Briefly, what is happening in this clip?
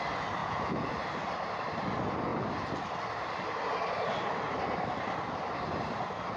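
WAP7 electric locomotive's horn blaring as the train approaches at speed.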